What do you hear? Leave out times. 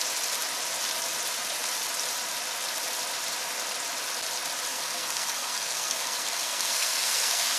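Prawns and garlic sizzling in hot oil in a wok, a steady hiss with sharp clicks of a metal spatula against the wok.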